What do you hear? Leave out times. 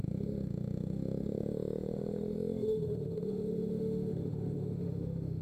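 Motorcycle engine ticking over with an even low chug.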